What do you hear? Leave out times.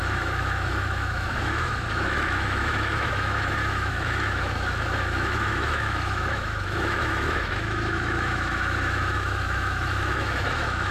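BMW R1200GS Adventure's flat-twin boxer engine running steadily under load as the motorcycle climbs a rough dirt track.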